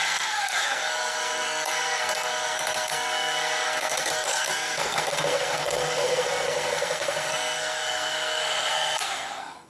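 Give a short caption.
Electric hand mixer whisking whole eggs and sugar, its motor whining steadily as the mixture beats up to a thick, pale foam.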